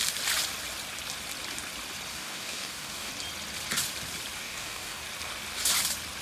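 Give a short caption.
Pool water trickling steadily as an African elephant dips its trunk in it, with about five short splashes spread through.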